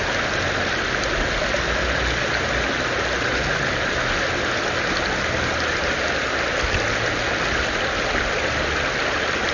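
Shallow, clear stream running over gravel and stones, a steady unbroken rush of flowing water, with a steady high-pitched hiss above it.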